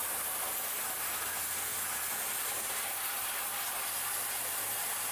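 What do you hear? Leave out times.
Dry ice blasting gun spraying a continuous jet of dry ice pellets onto a car's rear suspension and brake parts: a loud, steady hiss of compressed air and ice, with the pressure turned back up after light-pressure work.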